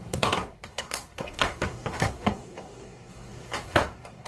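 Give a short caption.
A screwdriver working screws out of the sheet-metal case of a one-transistor regenerative radio. There are irregular metallic clicks, scrapes and clinks as the screws turn and the metal panels are handled, over a low steady hum.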